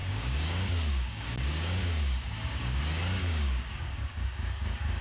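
Motorcycle engine revving up and back down three times, about a second and a half apart, then running unevenly near the end.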